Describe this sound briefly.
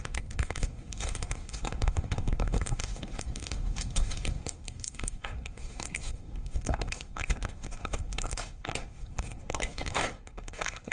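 Kinder Joy eggs being handled close to the microphone: their wrappers crinkle and tear, with many sharp clicks and taps of long fingernails on the plastic eggs and cardboard box.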